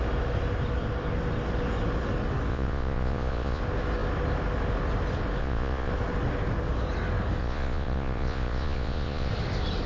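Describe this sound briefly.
A car being driven along a road: steady engine and tyre road noise.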